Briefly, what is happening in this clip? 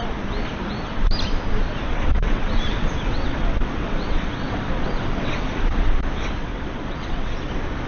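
Birds chirping repeatedly over a loud, steady low rumble of outdoor noise.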